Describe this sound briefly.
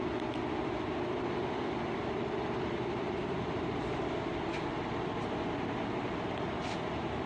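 Multi-head computerized embroidery machine running, its row of needle heads stitching on velvet with a steady, dense mechanical clatter.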